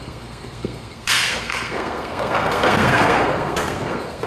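Rube Goldberg machine working its last stage: a sudden rushing noise about a second in that swells and fades, fitting a ball rolling along a wooden track, then sharp clicks near the end.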